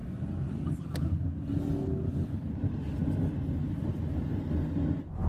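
Car driving along a highway, heard from inside the cabin: a steady low rumble of engine and tyres on the road, dropping out briefly about five seconds in.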